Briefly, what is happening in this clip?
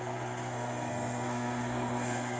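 STIHL SR 420 backpack mist blower's two-stroke engine running steadily under load, with the rush of air and spray blowing out through its long spray tube. It grows gradually louder.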